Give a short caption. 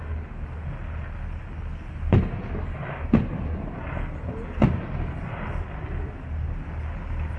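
Fireworks shells bursting, heard from a distance.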